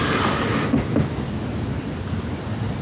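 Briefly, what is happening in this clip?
A cardboard product box being handled and turned over by hand: scattered rustles and knocks of cardboard.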